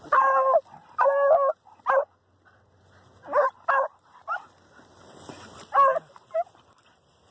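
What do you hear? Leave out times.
Hunting dogs barking over and over into a burrow where they have cornered an armadillo.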